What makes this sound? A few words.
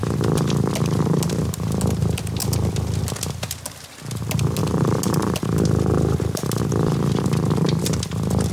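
cat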